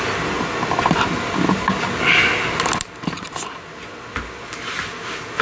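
Light clicks and knocks of wooden pieces and tools handled on a wooden workbench. A short scrape comes about two seconds in and a quick run of clicks near three seconds, then only faint ticks.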